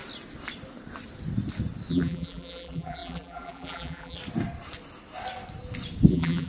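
Birds chirping outdoors: many short, high calls that fall in pitch, repeated through the whole stretch. Under them come soft thumps of footsteps on asphalt, with one louder thump about six seconds in.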